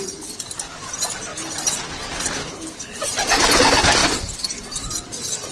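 Domestic pigeons cooing softly, with a louder burst of noise lasting about a second, about three and a half seconds in.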